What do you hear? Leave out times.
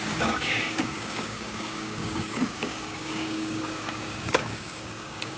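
Snap-on lid of a plastic storage tote being pried loose and lifted, with a few sharp plastic clicks late on over a steady hiss.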